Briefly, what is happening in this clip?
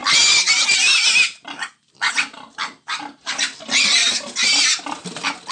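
Weaned piglet, about 29 days old, squealing loudly as it is handled and held in a bucket for weighing: a series of long, high-pitched squeals with short breaks between them.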